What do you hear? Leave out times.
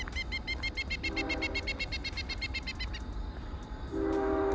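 Train horn sounding a chord of several tones.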